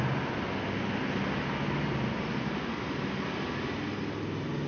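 Steady background rumble and hiss, with faint low droning tones that fade in and out.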